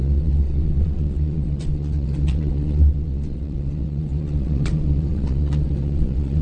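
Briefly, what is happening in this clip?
Airliner cabin noise as the jet rolls along the ground after landing.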